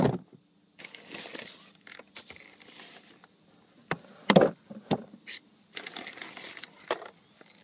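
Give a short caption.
Clear plastic Sterilite storage box being handled in a boat's storage compartment.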